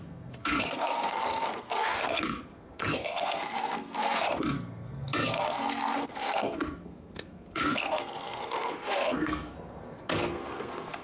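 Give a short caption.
A fingerboard skated on a wooden table: its small wheels roll and scrape across the wood, with repeated sharp clacks as the board pops, flips and lands, and grinds along a metal rail.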